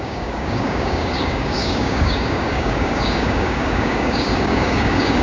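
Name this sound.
traffic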